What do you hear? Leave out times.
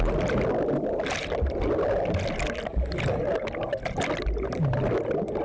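Sea water heard through a submerged action camera: loud, muffled churning and gurgling, broken by frequent sharp knocks against the housing.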